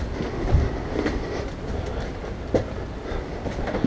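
Gloved hands turning and stirring potting soil mix in a wading pool: a faint rustling of soil, with a few soft clicks.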